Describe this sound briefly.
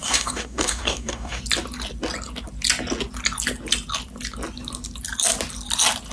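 Tortilla chips loaded with cheese and toppings being bitten and chewed close to the microphone: dense, irregular crunching and crackling.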